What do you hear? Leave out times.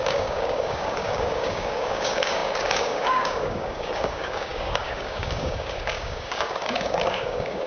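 Inline hockey skates rolling and striding on a plastic sport-court floor, picked up by a helmet-mounted camera, with a steady rolling noise and low rumble.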